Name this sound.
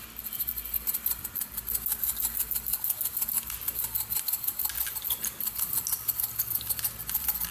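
glitter bottle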